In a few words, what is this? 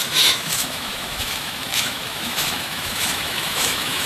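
footsteps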